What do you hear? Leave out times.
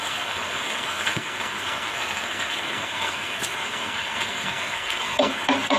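Rustling of shredded debris and handling noise on the phone's microphone over a steady hiss.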